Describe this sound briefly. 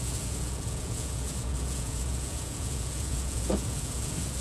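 Steady in-cabin road noise of a car driving on a wet, slushy highway: tyre hiss from the wet pavement over a low engine and road hum.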